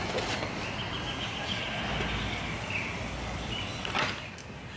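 Outdoor park ambience: a steady low rumble of distant traffic with faint bird calls, and one sharp click about four seconds in.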